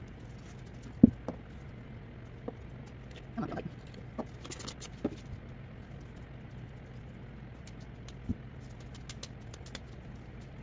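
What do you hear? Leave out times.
Knocks and taps of small objects being handled and set down on a work surface.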